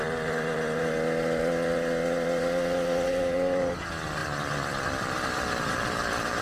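80cc two-stroke motorized-bicycle engine running at a steady throttle, its pitch rising slightly, then dropping off about three and a half seconds in. The sound cuts off suddenly near the end.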